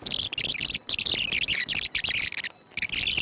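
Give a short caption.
Computer keyboard typing: quick, irregular runs of keystroke clicks with short pauses between them.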